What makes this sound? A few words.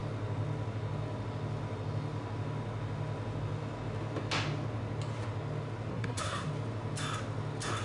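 spatula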